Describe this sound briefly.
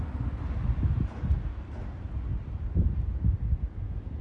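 Road traffic on a city street: a car passes close by.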